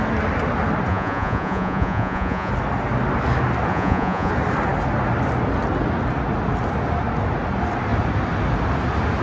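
Steady city street noise: traffic on a busy boulevard blending with the hubbub of a crowded sidewalk.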